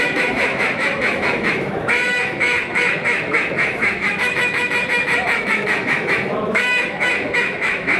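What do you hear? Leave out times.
Duck call blown in a competition calling routine, imitating a mallard hen.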